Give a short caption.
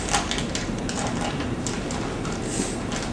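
Rubik's cube turned by hand.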